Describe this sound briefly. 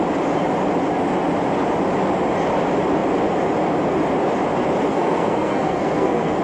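Kyiv Metro train running, heard from inside the carriage: a steady, loud rumble and rush of wheels on rails that holds at an even level throughout.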